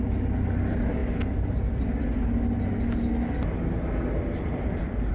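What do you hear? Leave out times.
Steady low engine rumble of motor traffic, with a faint steady high whine above it and a few light clicks.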